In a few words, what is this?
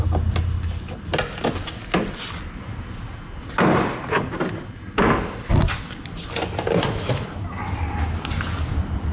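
air intake box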